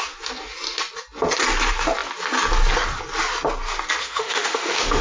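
Paper packaging being handled and pulled open by hand: irregular rustling and crinkling with scattered sharp clicks and taps.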